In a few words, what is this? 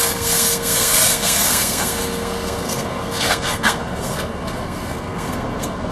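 sandpaper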